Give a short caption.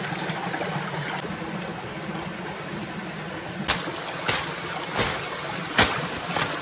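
Steady rushing of running water, like a forest stream.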